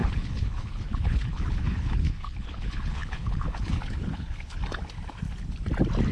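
Wind buffeting the microphone in a heavy low rumble, with scattered splashes and sloshing from bare feet wading through shallow muddy water.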